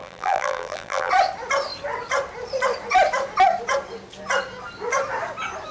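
Dog barking in a rapid run of short, high yaps, about two to three a second, dying away about five seconds in.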